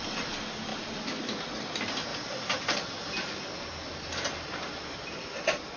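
HO scale model tram running on its track: a steady faint hiss with a handful of light, irregular clicks as the wheels pass over rail joints, the sharpest near the end.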